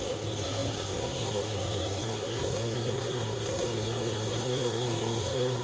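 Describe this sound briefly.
Wood-Mizer LT40 band sawmill's engine running steadily under load while the band blade saws through a spalted maple log.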